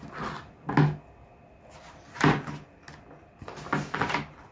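Hardcover picture book being opened and its paper pages turned on a table: a few short knocks of the hard cover and page edges, about a second and two and a half seconds in, then a longer swish of a page turning near the end.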